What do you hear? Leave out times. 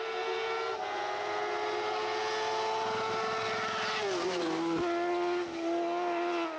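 Kart cross buggy's high-revving motorcycle engine running hard at high rpm with a steady high-pitched note.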